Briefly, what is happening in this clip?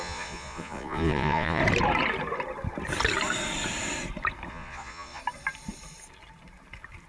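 Scuba diver breathing through a regulator underwater.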